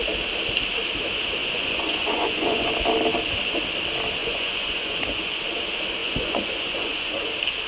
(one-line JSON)
{"title": "Powell Street, Avondale, Auckland, New Zealand - Puriri tree sounds at night", "date": "2020-08-09 21:39:00", "description": "Contact microphone bound with tyre inner tube to trunk of sappling Pūriri tree in Oakley Creek", "latitude": "-36.89", "longitude": "174.71", "altitude": "39", "timezone": "Pacific/Auckland"}